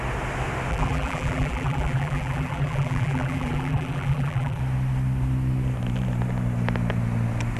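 A motor running steadily as a low, even hum, with a few faint clicks in the last couple of seconds.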